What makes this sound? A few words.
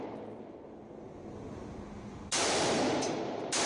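rifle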